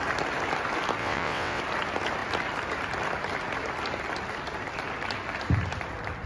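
Audience applauding in a large hall: many hands clapping together. It begins suddenly and fades toward the end.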